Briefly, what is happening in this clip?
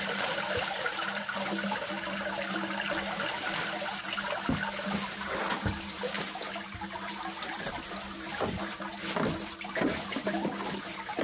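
Water running and trickling steadily.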